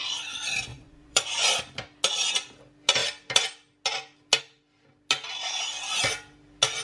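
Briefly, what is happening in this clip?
A knife scraping diced onion off a glass chopping board into a slow-cooker pot: a run of short rasping scrapes, about a dozen strokes, with a few sharp clicks of metal on glass.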